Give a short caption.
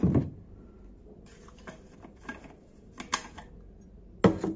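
Objects being handled on a table.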